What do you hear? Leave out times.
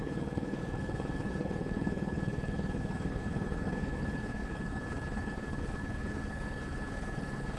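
Steady engine drone with a constant high whine over a low rumble.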